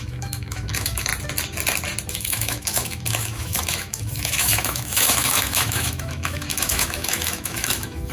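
Foil blind-bag packet being torn open and crinkled by hand: irregular crackling and rustling of the foil, loudest about four and a half seconds in.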